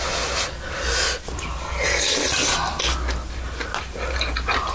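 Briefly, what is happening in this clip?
Close-up eating sounds: chewing and biting.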